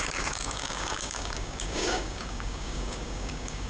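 Clear plastic film on a diamond painting canvas crinkling as the canvas is handled: dense crackling for about the first two seconds, then only faint scattered rustles.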